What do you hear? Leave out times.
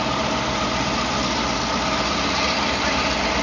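Several EMD GP38 diesel locomotives running steadily at low power, their two-stroke 16-cylinder engines making an even drone as the units roll slowly forward.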